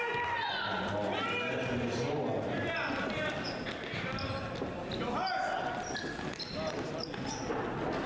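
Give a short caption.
A basketball being dribbled and bouncing on a gym's hardwood floor, amid voices of players and spectators calling out during play.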